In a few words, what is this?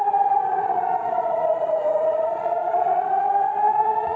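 siren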